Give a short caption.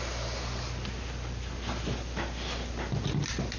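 Pneumatic upholstery staple gun firing staples through fabric into a wooden chair frame.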